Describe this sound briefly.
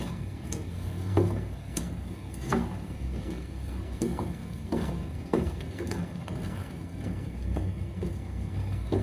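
Grated carrots for gajar ka halwa cooking down in a steel karahi with a steady low sizzle, the milk nearly dried off and sugar just added.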